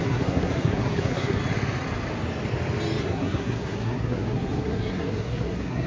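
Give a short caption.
Road traffic noise: motorcycles, scooters and cars running and passing at a city road junction.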